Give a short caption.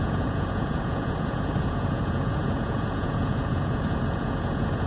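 Vehicle engine idling steadily, a low, even rumble heard from inside a pickup truck's cab, with no revving or change.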